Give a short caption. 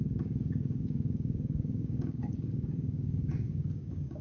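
A small fishing boat's engine running steadily at low speed with an even, low hum.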